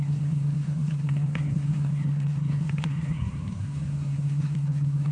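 A low, steady droning rumble with a fast flutter and a few faint ticks; it dips slightly about two-thirds of the way through.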